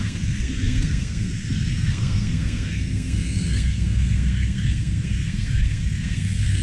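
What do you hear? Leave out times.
Low rumble of wind on the microphone throughout, with many short, high chirping calls of wild birds over it.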